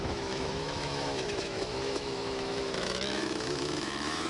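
Racing ATC three-wheeler engine running hard, heard from on board, with rushing noise over it. The engine note holds steady, drops about two and a half seconds in as the throttle comes off, then starts rising again near the end.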